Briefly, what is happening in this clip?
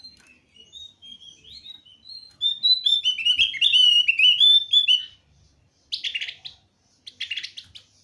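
Javan opior (Javan grey-throated white-eye) singing its challenge call, used to provoke rival opiors into singing.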